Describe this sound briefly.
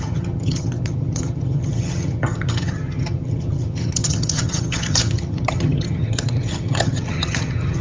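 A foil booster-pack wrapper being cut open with scissors and handled.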